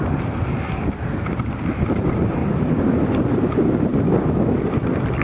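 Wind buffeting the microphone heavily, with the nitro four-stroke engine of a radio-controlled P-47 Thunderbolt model running faintly beneath it.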